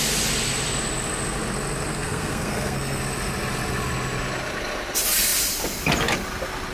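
Diesel delivery truck idling with a steady low drone. A short air-brake hiss comes about four and a half seconds in, and a sharp clunk a second later.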